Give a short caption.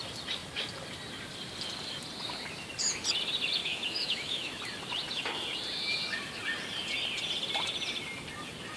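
Songbirds chirping and calling over a faint steady outdoor background, with a few louder, sharp high calls standing out now and then.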